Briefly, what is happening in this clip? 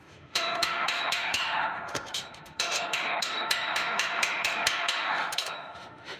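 Chipping hammer knocking slag off a fresh stick weld on steel pipe.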